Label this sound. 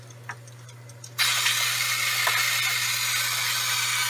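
vacuum aspirator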